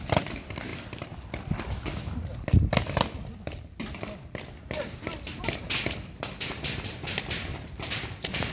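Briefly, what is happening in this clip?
Paintball markers firing: irregular sharp pops, some in quick runs.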